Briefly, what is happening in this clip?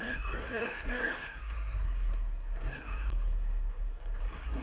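KTM enduro motorcycle engine revving up and down as it is ridden, its pitch climbing and dropping repeatedly through the gears, with wind buffeting the microphone.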